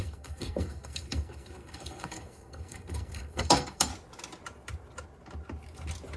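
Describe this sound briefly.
A screwdriver turning the screw of a hose clamp on a dishwasher drain hose at the garbage disposal inlet to loosen it: a run of small, irregular clicks and ticks.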